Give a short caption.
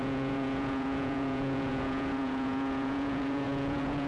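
Electric motor and propeller of a TW 747 Cessna-style RC model plane, heard from the onboard camera, running at steady cruise throttle with a whine.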